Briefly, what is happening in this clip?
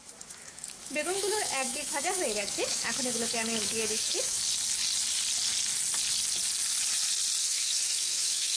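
Whole slit eggplants, rubbed with salt and turmeric, sizzling as they fry in mustard oil in a nonstick pan. The sizzle is loud and steady.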